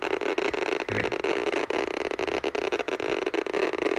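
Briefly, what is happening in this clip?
Babbel Counter Model 610 Geiger counter's speaker clicking very fast, the clicks crowding into a steady crackle. Its 1B85 Geiger tube is picking up radiation from the uranium oxide glaze of a Fiestaware custard cup.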